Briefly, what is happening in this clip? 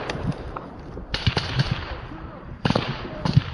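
Small-arms gunfire: scattered single shots and short automatic bursts at irregular intervals.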